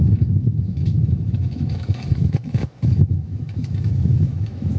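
Wind buffeting an outdoor microphone: a loud, low, fluttering rumble, with a brief drop about two and a half seconds in.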